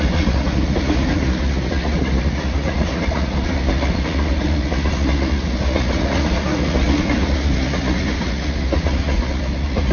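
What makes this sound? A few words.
freight train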